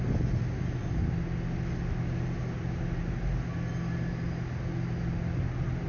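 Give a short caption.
Steady low mechanical hum of an idling train, made of a few constant tones under a steady hiss.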